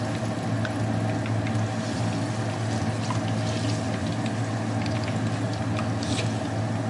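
Banana spring rolls (turon) sizzling in hot oil in a wok, with many small crackling pops throughout. A steady low hum runs underneath.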